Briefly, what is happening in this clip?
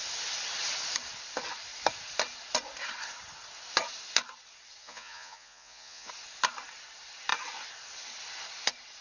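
Whole shrimp sizzling in oil in a frying pan while a metal spatula stirs and turns them, with sharp irregular clicks and scrapes of the spatula against the pan.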